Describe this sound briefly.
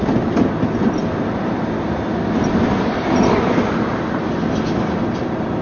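Volvo FH12 500 truck's inline-six diesel engine running under way.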